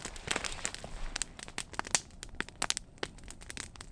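Campfire crackling, with irregular sharp pops and snaps.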